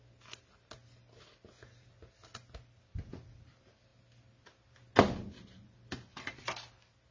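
Trading cards and packs being handled on a table: a string of light clicks and taps, with a louder thump about five seconds in and a few more clicks just after.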